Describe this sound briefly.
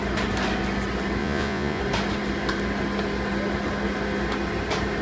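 Steady mechanical drone of a self-propelled modular transporter's power pack and hydraulics as the multi-wheeled trailer moves its load, with one steady hum tone and a few faint clicks.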